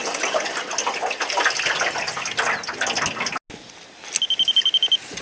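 Water splashing and lapping against a small boat's hull. After a sudden cut, a baitcasting reel gives a short, pulsing high-pitched whine lasting under a second.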